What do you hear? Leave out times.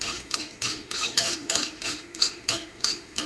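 A steel spoon stirring dried berries frying in ghee in a small non-stick pan.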